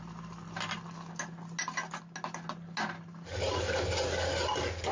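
Steel spoon stirring the masala and peas in an aluminium pressure cooker, scraping and knocking against the pot in a string of sharp clicks. A soft sizzle of the masala frying follows in the second half.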